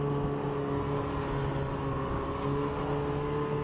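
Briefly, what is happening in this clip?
Two-stroke snowmobile engine running under throttle across snow.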